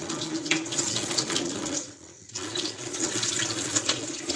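Tap water running onto frozen okra in a plate as it is rinsed, the stream dropping off briefly about two seconds in and then running again.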